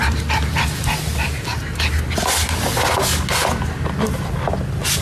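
A puppy panting and breathing as it noses at a plastic water bowl, with scattered small clicks and taps.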